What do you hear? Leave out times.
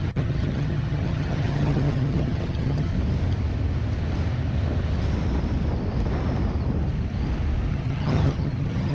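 Vehicle driving: steady low rumble of tyres and engine with wind noise on the microphone.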